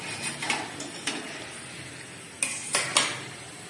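Stainless-steel kitchen utensils clinking against a steel pan: a few separate metal clinks, then three in quick succession near the end.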